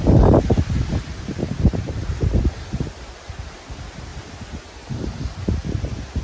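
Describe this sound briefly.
Wind buffeting the microphone in irregular low gusts.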